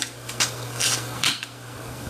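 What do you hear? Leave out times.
Hammer blows striking the shattered plastic and metal remains of a Revlon hairdryer on concrete.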